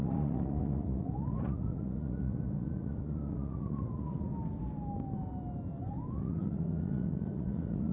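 Police car siren in wail mode, its pitch rising fairly quickly and then falling slowly, about every five seconds. Beneath it is the steady road and engine noise of the patrol car at highway speed.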